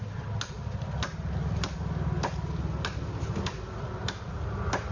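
Khukuri chopping at the base of a bamboo stem: sharp, evenly spaced strokes, about nine in a row, a little over half a second apart.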